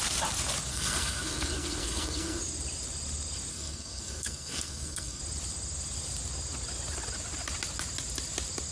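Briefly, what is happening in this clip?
Small Münsterländer pointer running through long grass.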